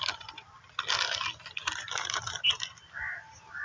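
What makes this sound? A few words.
crow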